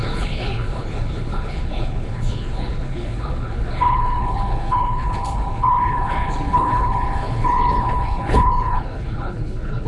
Huangpu District, Shanghai - L10( Shanghai Metro)
from East Nanjing Road Station to Yuyuan Garden Station, Binaural recording, Zoom H6+ Soundman OKM II